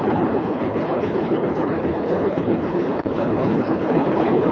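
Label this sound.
train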